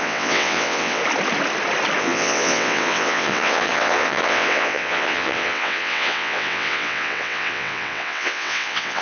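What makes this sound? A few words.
river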